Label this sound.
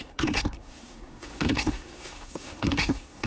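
knocking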